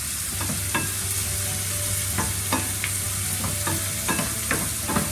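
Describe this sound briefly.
Diced onion, garlic and chile peppers sizzling in oil in a stainless steel skillet while being stirred with a wooden spatula, which knocks against the pan at irregular moments.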